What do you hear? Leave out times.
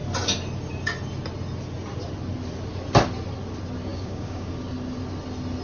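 A few short clicks and knocks of kitchen utensils, a knife on a clay dish and worktop, over a steady low hum.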